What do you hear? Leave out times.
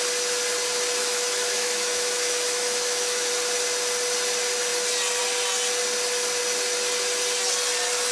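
Electric wood router spinning with a steady high whine while cutting small grooves and rounding edges in wood, a shop vacuum running along with it for dust extraction.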